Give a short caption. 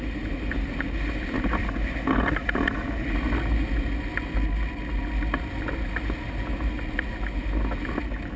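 Steady wind rush and buffeting on the microphone of a camera mounted on a hang glider in flight.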